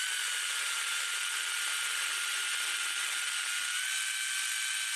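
Campagnola T-REX cordless pole saw's brushless motor and chain running with a steady high whine as it saws through a tree branch. The pitch sags slightly as the chain bites and rises back about four seconds in as the branch cuts free. The sound stops abruptly at the end.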